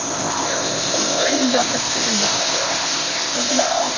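Waterfall water rushing steadily over rocks, a constant hiss, with people's voices calling out over it.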